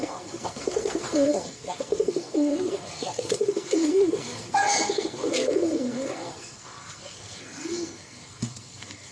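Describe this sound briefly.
A flock of pigeons cooing over and over while feeding, with short bursts of wing flapping now and then.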